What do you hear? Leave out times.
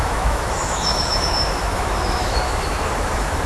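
Winter woodland ambience.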